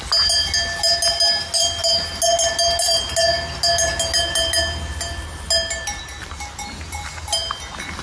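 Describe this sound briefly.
Several livestock bells clanking at irregular moments, their ringing tones overlapping.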